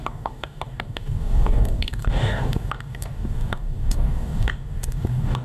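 Close-mic'd ASMR mouth sounds: a quick run of wet clicks, about five a second, then a breathy rush near the middle and a few more scattered clicks.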